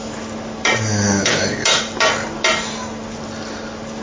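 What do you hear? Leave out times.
Wooden spoon scraping and knocking against a stainless steel saucepan as fried vegetables are tipped out into a baking dish. A few scattered knocks and scrapes come first.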